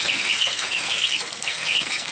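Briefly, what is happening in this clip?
A flock of young Muscovy ducks peeping continuously, many short high calls overlapping.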